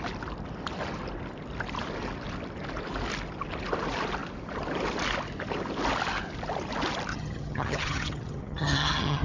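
Water splashing as a swimmer wades through cold, shallow water, in a run of uneven splashes, with gasping breaths from the cold. There is a loud thump near the end.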